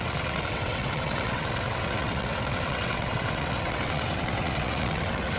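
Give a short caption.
Tractor's diesel engine running steadily.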